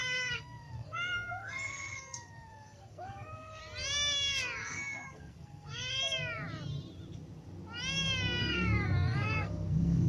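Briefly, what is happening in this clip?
A group of cats, kittens and adults, meowing over and over out of hunger, many calls overlapping, each rising and falling in pitch.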